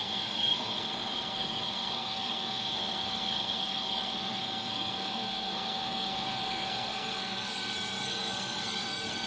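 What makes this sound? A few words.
table saw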